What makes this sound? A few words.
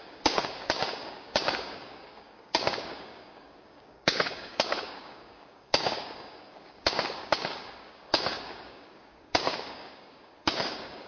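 fireworks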